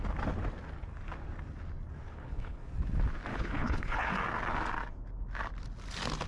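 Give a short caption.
Mountain bike clattering down a rocky trail: a jumble of knocks as the tyres hit rocks, with the bike rattling over a low rumble.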